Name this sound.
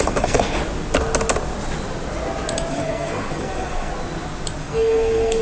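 computer keyboard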